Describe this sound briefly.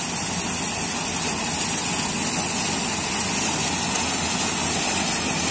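Jaswant 950 combine harvester running while cutting wheat, its engine and threshing machinery growing steadily louder as it comes closer and passes right alongside.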